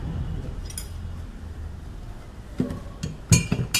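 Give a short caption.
Steel hand tools clinking: a ring spanner with a pipe extension is taken off a freshly tightened alternator pulley nut and handled on the bench.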